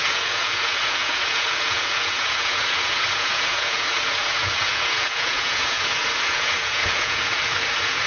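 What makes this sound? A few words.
frying chicken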